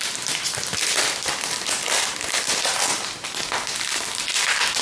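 Thin plastic film crinkling and crackling as it is handled in the fingers: a string of small, irregular crackles, a little louder about a second in and again near the end.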